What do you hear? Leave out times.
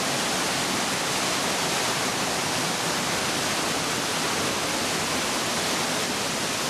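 Waterfall pouring into churning white water close by: a loud, even rush of water that holds steady throughout.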